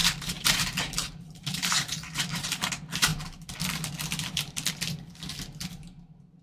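Foil trading-card pack wrapper crinkling and tearing as it is ripped open by hands in nitrile gloves and the cards are slid out, in quick irregular rustles. It stops about a second before the end.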